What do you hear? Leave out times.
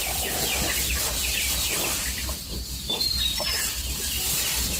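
Chickens clucking.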